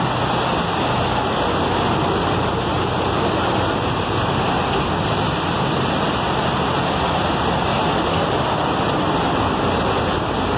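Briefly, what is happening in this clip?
Heavy tropical rain pouring down in a steady rush, with vehicles churning and splashing through the floodwater on the street.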